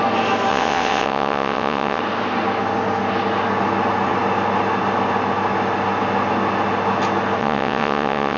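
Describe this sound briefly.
Metal lathe running while a parting tool is fed into a spinning metal bar: a steady cutting rasp over the lathe's hum.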